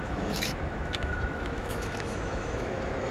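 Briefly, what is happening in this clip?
Outdoor city ambience: a steady low rumble of distant traffic, with scattered light clicks.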